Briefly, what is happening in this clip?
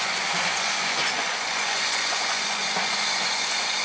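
An Aveling-Barford machine's engine running steadily, with a few sharp clanks over it.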